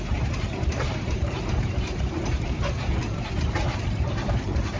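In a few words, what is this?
stationary engine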